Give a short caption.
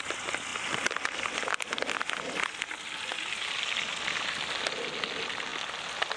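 Salmon fillets sizzling in butter on a hot propane skottle pan: a steady hiss with many small crackles and pops.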